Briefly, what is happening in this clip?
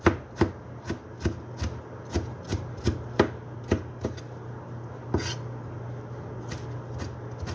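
Knife chopping on a plastic cutting board.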